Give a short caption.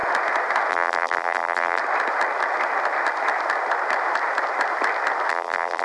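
A crowd applauding steadily in an old speech recording, with a narrow, muffled sound.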